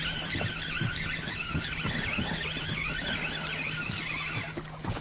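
Spinning reel being cranked to retrieve a hooked perch: a steady whirring with a wavering whine that stops near the end.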